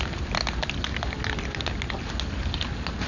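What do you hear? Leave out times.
Several cats crunching dry kibble together, a dense, irregular crackle of many small crunches.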